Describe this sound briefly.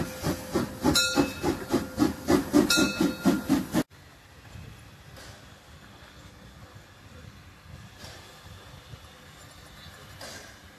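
Narrow-gauge steam tank locomotive of the Molli line working hard as it pulls away with its train, its exhaust chuffs coming quicker and louder over steam hiss.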